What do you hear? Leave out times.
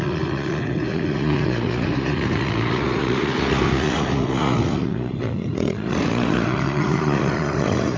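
Several pit bike engines running and revving as the bikes race on a dirt motocross track, their pitch rising and falling with the throttle.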